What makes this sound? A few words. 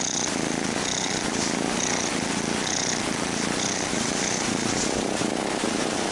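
cat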